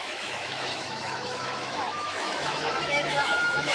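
River cruise boat's engine running with a steady low hum under the rush of water along the hull, with passengers chattering faintly in the background.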